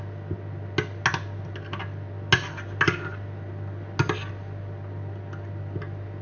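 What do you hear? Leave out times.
A metal spoon stirring a thick paste in a glass bowl.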